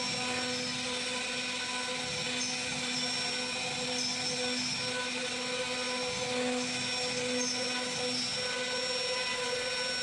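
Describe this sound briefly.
CNC router spindle running at speed and carving a wooden relief panel: a steady high whine with the noise of the bit cutting wood, the lower tone swelling and easing a little as the cut goes on.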